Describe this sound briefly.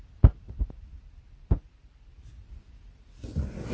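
Handling noise from a cardboard product box being turned over in the hands.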